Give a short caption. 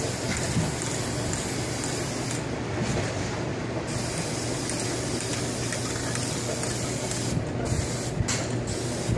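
Aerosol spray-paint can hissing in bursts.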